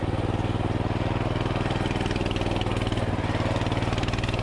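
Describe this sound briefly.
Small single-cylinder Predator engine of a Coleman pit bike running while the bike is ridden, its revs rising and easing off several times.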